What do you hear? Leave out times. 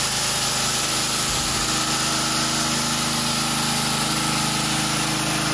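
A portable 3000 W generator's small petrol engine running steadily.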